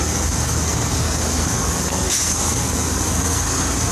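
Steady low rumble of vehicles in road traffic, with one brief hiss a little over two seconds in.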